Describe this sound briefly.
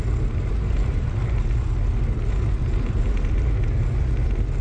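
Wind buffeting the microphone of a camera riding on a moving bicycle: a steady low rumble with no break.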